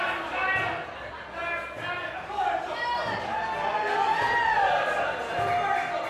Joys Entry, Belfast, UK - The Entries
Recording of a cover band playing at Jailhouse, outdoor crowd, laughter, chatter, yells, passers-by, glassware, pub ambience, instruments, singing.
Ulster, Northern Ireland, United Kingdom, 27 March 2022, 17:31